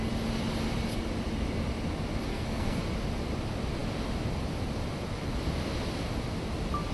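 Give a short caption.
Water pouring through an open dam spillway, a steady even rush of water.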